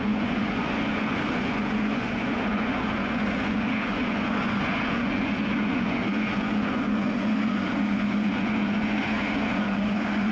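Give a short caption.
Jet airliner engines running steadily: a constant low hum over a broad rushing noise, with no rise or fall in level.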